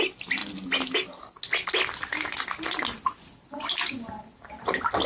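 Magpie ducklings splashing and dabbling their bills in shallow bathwater: quick, irregular splashes and slurps, with a few low voice-like sounds between them.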